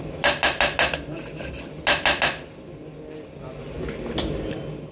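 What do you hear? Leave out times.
Light metal-on-metal clinking from a round metal cap being worked into its hole on a diesel engine cylinder head: three quick runs of four or five clicks.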